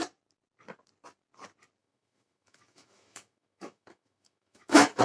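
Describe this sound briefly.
Utility knife cutting through packing tape on a cardboard box, with scraping of the cardboard and tape being picked and pulled by hand.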